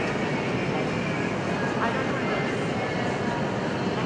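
Steady background roar of a large indoor arena with indistinct voices mixed in, and a single sharp click about two seconds in.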